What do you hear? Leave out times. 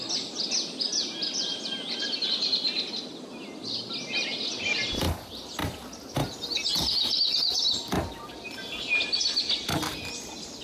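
Birds chirping continuously, loudest in two bursts.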